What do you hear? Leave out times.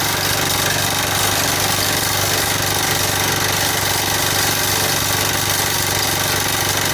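Cine film projector running with a steady motor hum.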